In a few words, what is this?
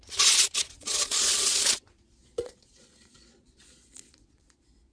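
sandpaper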